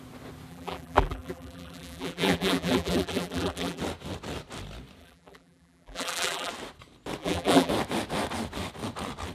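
A serrated bread knife sawing through the crisp crust of a soft cheese baguette: quick back-and-forth strokes with a dry crackle, in two spells of a few seconds each with a short scrape between them.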